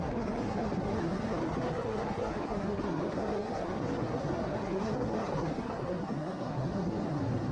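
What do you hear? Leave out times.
Steady rush of a fast-flowing river's water.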